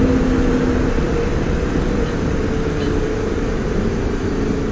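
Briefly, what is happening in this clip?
Nagoya Municipal Subway 3000 series electric train heard from inside the car while running: a deep rolling rumble under a steady drive whine that sinks slowly in pitch and grows a little quieter as the train slows.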